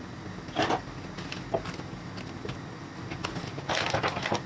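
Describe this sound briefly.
Thin plastic film crinkling and rustling in scattered short bursts as it is pulled and pressed over a silicone mould.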